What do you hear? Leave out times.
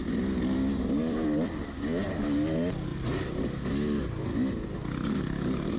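Yamaha dirt bike engine revving up and down over and over as the throttle is worked over rough, technical trail, heard up close from on the bike.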